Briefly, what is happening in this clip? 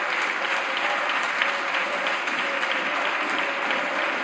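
Steady applause from deputies in a parliamentary chamber, many hands clapping at once.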